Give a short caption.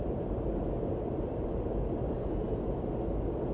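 Steady engine and airflow noise of an airliner in flight, heard inside the cabin.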